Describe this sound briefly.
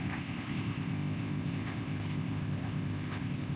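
Engine running steadily at one constant speed on a concrete pour: an even, deep drone that does not rise or fall. A few faint clicks come through over it.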